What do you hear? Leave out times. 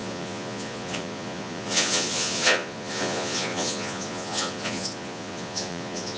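Whey splashing and trickling as wet feta curds are scooped out of a stainless steel vat with a wooden spoon and dropped into a plastic cheese mould, the whey draining out through the mould.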